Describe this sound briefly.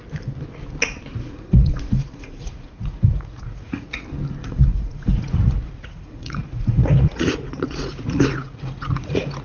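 Eating fufu and banga soup by hand, close to the microphone: wet chewing and biting, with frequent irregular sharp mouth clicks.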